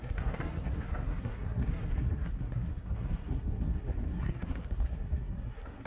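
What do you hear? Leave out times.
Mountain bike descending at speed over loose gravel and rock: tyres crunching on stones, with frequent rattles and knocks from the bike, under wind buffeting the microphone.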